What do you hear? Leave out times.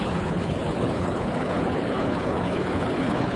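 Heavy rain pouring down, a steady, even hiss heard from inside a parked car.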